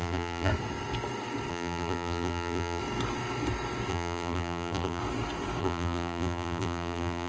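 KitchenAid tilt-head stand mixer running steadily with its flat beater, creaming softened butter and vegetable shortening in a glass bowl: a constant motor hum, with an occasional light click.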